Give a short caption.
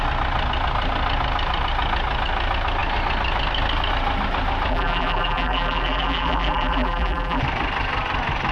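Belarus 510 tractor's four-cylinder diesel engine running steadily while it pulls a fully loaded soil trolley through mud.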